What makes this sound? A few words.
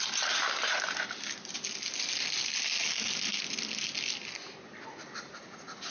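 food wrapper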